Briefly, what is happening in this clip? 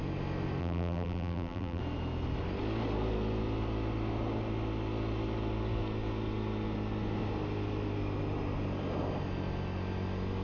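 Suzuki GSX-R125's single-cylinder four-stroke engine running under way.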